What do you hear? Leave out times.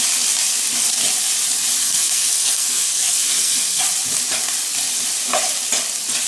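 Sliced onions and green peppers sizzling in oil in a frying pan while a wooden spoon stirs through them, with scattered light knocks and scrapes against the pan.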